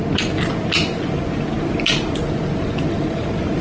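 Close-miked wet mouth sounds of someone chewing a bite of hard-boiled egg, with a few sharp lip smacks, about four in the first two and a half seconds.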